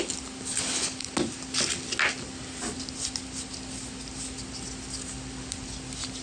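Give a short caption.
Small plastic clicks and taps from hands handling and uncapping two plastic twist-up stick tubes.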